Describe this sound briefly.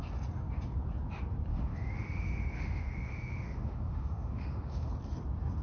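Two schipperke dogs playing tug with a toy on stone paving: scattered clicks and scuffles from their feet over a low rumble.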